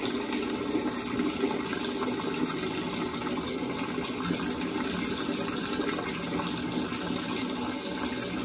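Thin stream of water leaking from the corner of a freshly filled steel plasma-table water table, splashing steadily into a floor drain. It cuts off suddenly at the end.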